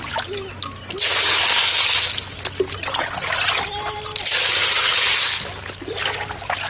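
Water splashing into a large aluminium pot of cubed green papaya in two spurts of about a second each, a few seconds apart.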